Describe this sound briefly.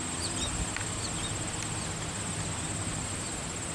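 Outdoor ambience: a steady, high-pitched insect trill.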